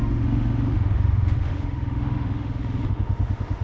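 Motorcycle engine running at steady speed under way, with road and wind noise. About three seconds in, the sound changes abruptly to a choppier, pulsing engine note.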